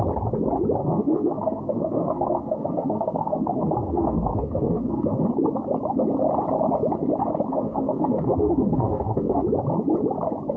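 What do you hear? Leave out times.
Underwater bubbling: a continuous stream of bubbles heard as many small glugs and quick pitch sweeps, muffled and dull, with no highs.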